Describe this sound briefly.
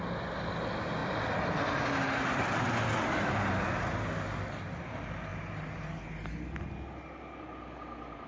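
Fire engine driving past close by with its diesel engine and tyres.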